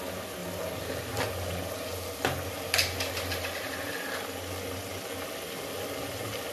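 Onion, ginger-garlic and spice masala frying in an aluminium pot, a steady sizzle, while a metal ladle stirs it, with a few sharp clinks of the ladle against the pot between about one and two and a half seconds in.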